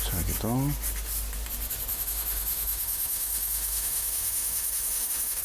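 Graphite pencil hatching on drawing paper: quick, even back-and-forth strokes making a steady scratchy hiss that picks up about a second in.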